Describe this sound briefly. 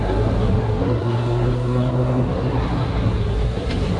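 Van engine and tyre noise heard from inside the cabin while driving on a packed-snow road. The engine note rises and falls slowly as the speed changes.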